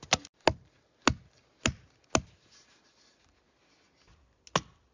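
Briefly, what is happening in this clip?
A hatchet is driven with a wooden baton into a thin upright pole on a chopping block, splitting it lengthwise into boards.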